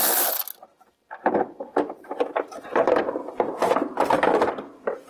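A cordless ratchet whirs briefly, driving out the last 8mm bolt, then stops. After a short pause comes a run of knocks, clicks and scrapes as the hard plastic CVT clutch cover is worked loose and pulled off.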